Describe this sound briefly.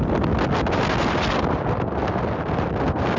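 Wind buffeting the microphone on a moving boat, a steady rumbling rush with gusty crackles, over the sound of water and the boat underway.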